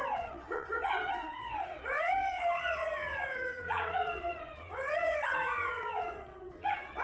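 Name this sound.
dog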